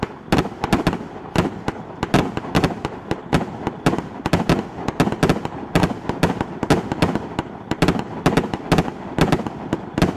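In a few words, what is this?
firework cake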